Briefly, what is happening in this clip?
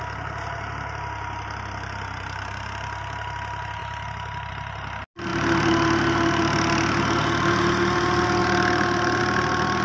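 Farm tractor engine running steadily under load as it pulls a tine cultivator through cotton rows to weed them.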